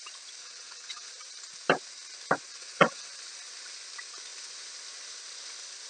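Moose sausages frying in a pan, a faint sizzle with small pops, broken about one and a half to two and a half seconds in by three sharp knocks, each a little over half a second apart, as the slotted spatula strikes the pan while turning them.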